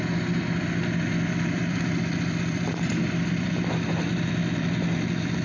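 An engine running steadily at idle, a constant low hum that does not rise or fall, with a couple of faint ticks near the middle.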